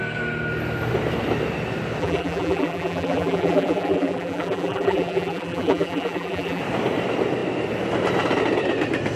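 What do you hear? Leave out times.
Amtrak Pacific Surfliner passenger train passing close by behind an EMD F59PHI diesel locomotive, with the steady rumble and clatter of the coaches' wheels on the rails.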